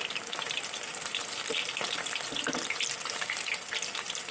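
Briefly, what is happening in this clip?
Batter-coated chicken kabab pieces deep-frying in hot oil in a karahi: a dense, steady sizzle full of small crackles, with a metal spatula stirring through the oil.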